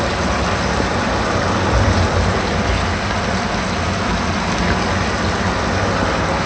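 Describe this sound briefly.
Steady hiss and bubbling of fenugreek leaves in a thin broth simmering in a wok over a gas flame.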